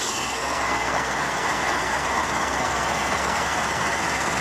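GE Dash 9-40CW diesel-electric locomotive passing close by, its engine and running gear making a loud, steady noise. A high hiss fades during the first second, and a steady high whine runs through the rest.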